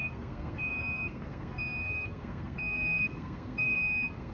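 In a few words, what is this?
reversing alarm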